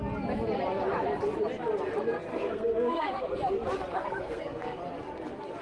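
Chatter of a group of teenagers talking over one another, with no single voice clear.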